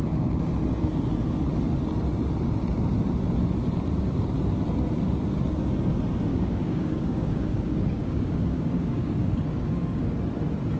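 Radial piston engines and propellers of a four-engine propeller aircraft droning steadily in flight, heard from inside the aircraft as a loud, even, low rumble.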